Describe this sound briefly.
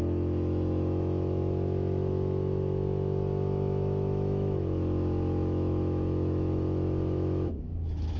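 Supercharged, cammed 5.7 Hemi V8 of a 2011 Ram 1500 R/T on a drag-strip run.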